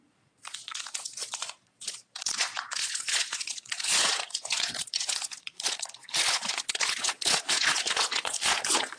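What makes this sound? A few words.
foil wrapper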